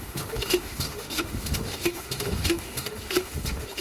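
Repaired hand water pump being worked, gushing water from its spout into a bucket in a steady splashing stream. The mechanism gives a regular squeak and click about every two-thirds of a second. The pump is drawing and delivering water again after its crack was brazed and its gasket replaced.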